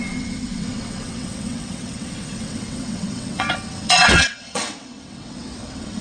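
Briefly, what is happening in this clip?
Thick laser-cut steel plates clinking and knocking against each other as they are handled on a pile.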